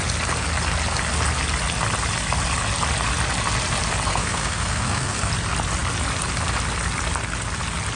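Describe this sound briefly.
Red snapper pieces frying in hot oil in a pan: a steady sizzle with scattered crackles and pops.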